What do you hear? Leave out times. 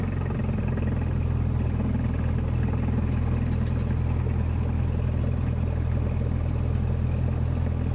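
Cessna 172SP's four-cylinder Lycoming engine and propeller running loud and steady, heard from inside the cabin during the takeoff run.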